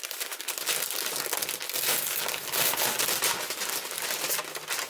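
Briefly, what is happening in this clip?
Crinkling and rustling as a cardboard shipping box and its packing are rummaged and handled, with many small scrapes and taps.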